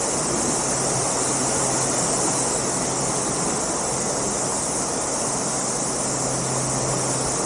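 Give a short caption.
Steady high-pitched insect chorus, unbroken throughout, over the even rush of flowing stream water.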